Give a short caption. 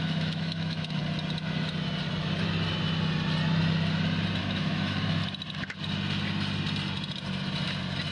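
John Deere 8345R tractor's six-cylinder diesel running steadily under load while pulling a cultivator through stubble, a continuous drone with a dense upper rush.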